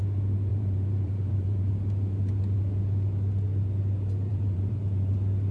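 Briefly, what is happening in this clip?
Cabin noise of a turboprop airliner in level flight: a steady low drone from the propellers and engines under an even rush of airflow.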